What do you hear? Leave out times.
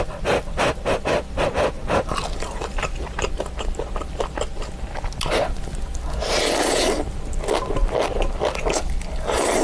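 A person slurping and chewing rice noodles from beef brisket noodle soup: a steady run of quick wet chewing clicks, broken by about five longer, louder slurps spread through.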